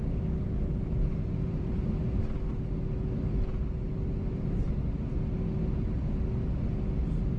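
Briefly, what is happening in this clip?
Steady low rumble inside an Airbus A320 cabin as the airliner taxis.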